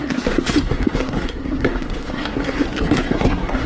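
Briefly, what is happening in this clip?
Mountain bike ridden over a rough dirt trail: a steady hum with continual rattling and knocking as the bike goes over bumps.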